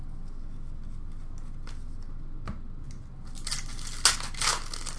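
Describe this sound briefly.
Wrappers of hockey card packs crinkling and tearing as packs are ripped open and cards handled, in three short bursts.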